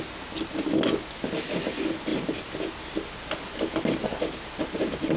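Laser-cut plywood parts of a UGears combination lock being handled: a sharp click about half a second in, then light scraping and rubbing of wood on wood as the toothed shackle leg is worked into its notch.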